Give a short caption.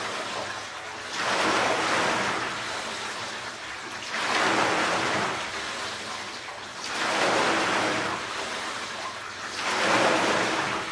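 Sportstech WRX1000 water rowing machine being rowed: its paddle wheel churns the water in the plexiglass tank with each stroke.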